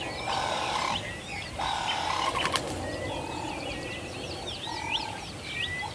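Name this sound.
owl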